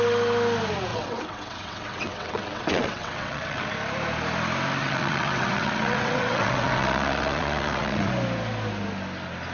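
A vehicle engine revving up and down: a high note that falls away after about a second and a half, then climbs and drops again in the middle, with one sharp knock about three seconds in.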